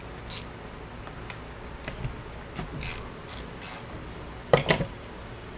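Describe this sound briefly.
Light metallic clicks and scrapes from hands turning and working on an aluminium motorcycle carburetor body.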